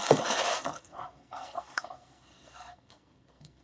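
Tissue paper being crinkled and rustled as it is pulled out of a package: a longer crinkle in the first second, then a few short ones and small clicks.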